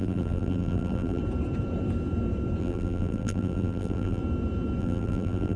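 Jet airliner heard from inside the cabin while taxiing onto the runway: a steady low engine and cabin rumble with a constant high whine over it. A single brief click partway through.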